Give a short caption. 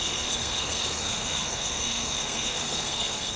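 Night insects, crickets among them, chirping steadily in several high pitches at once, one of them in a regular pulsing rhythm.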